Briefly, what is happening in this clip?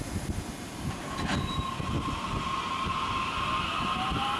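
TRA EMU600 electric commuter train pulling away from the platform. Its motors give a whine that rises in pitch as it accelerates, over a steady rumble with high-pitched tones. Sharp clacks from the wheels on the rails come now and then.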